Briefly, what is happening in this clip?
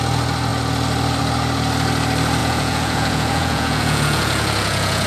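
Mahindra 275 DI SP Plus tractor's three-cylinder diesel engine running under load while puddling a flooded paddy field.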